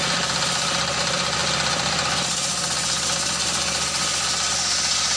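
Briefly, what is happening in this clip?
Stationary single-cylinder diesel engine running steadily, belt-driving a circular saw.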